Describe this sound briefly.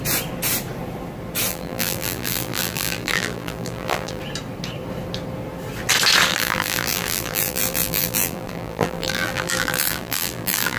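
Aerosol spray paint can sprayed in many short hissing bursts.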